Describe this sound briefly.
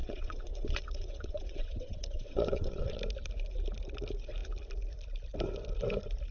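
Underwater water ambience.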